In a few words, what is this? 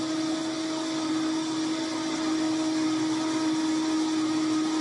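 blender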